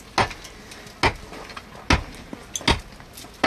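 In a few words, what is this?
masonry tool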